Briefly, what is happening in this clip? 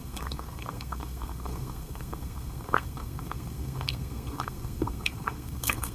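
Close-miked chewing and crunching of an Oreo-topped chocolate donut.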